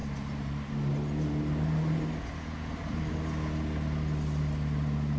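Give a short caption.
Nissan Sentra B17's engine and straight-piped exhaust with an HKS muffler, droning as heard from inside the cabin while driving.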